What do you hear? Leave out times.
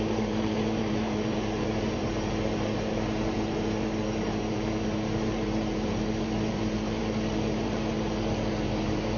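Light helicopter hovering, its engine and rotor running with a steady, unchanging hum.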